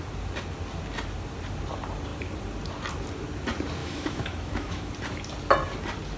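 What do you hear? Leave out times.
Metal fork and knife clinking and scraping against a dinner plate while food is cut and eaten, with some chewing. The clinks come scattered and irregular.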